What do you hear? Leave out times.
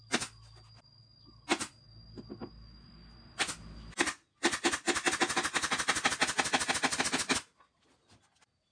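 Pneumatic nail gun fastening the panels of a wooden speaker cabinet.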